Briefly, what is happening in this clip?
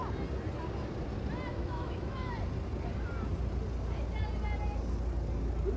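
A convertible car driving slowly past, a low rumble under scattered voices of onlookers along the street.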